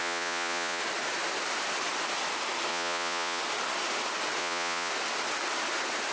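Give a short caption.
Waterfall, a steady, unbroken rush of falling water.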